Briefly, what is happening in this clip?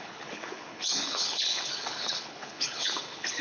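Young pig-tailed macaque screaming.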